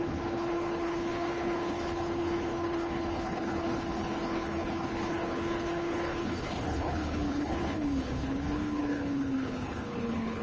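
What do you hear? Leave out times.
Shelby Mustang GT350R's 289 V8 racing engine heard from inside the cockpit. Its pitch dips briefly.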